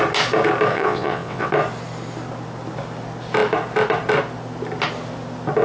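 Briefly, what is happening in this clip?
Irregular light clicks and taps of fingers handling a bare graphics card circuit board on a tabletop while pressing thermal pads onto its memory chips.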